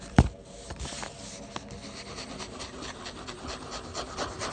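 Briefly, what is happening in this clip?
Graphite pencil scratching on paper in quick, repeated shading strokes.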